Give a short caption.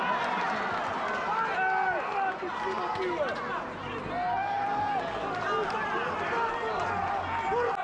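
Many voices shouting and calling over one another from the rugby sideline crowd and players. The hubbub is steady, with no single voice standing out.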